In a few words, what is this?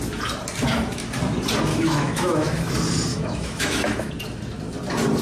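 wheelbarrow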